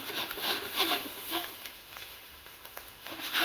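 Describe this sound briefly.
Spatula scraping and turning pieces of fried egg in a wok, in uneven strokes.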